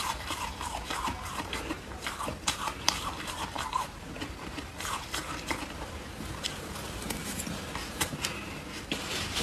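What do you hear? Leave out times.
Soft crunches of powdery shaved ice ("cotton ice") being bitten and chewed, many small crackles in a steady run, with a metal spoon scooping through the ice in the bowl.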